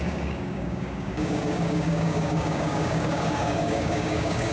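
Classic cars rolling slowly past at low speed, their engines running with a steady low note. About one and a half seconds in, the sound cuts to a different car's engine note.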